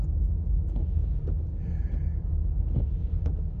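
Steady low rumble of a car driving on a snow-covered road, heard from inside the cabin: engine and tyre noise.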